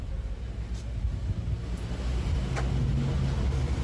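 City street traffic: a low motor-vehicle rumble that grows louder over the second half as an engine hum comes up, with a couple of faint clicks.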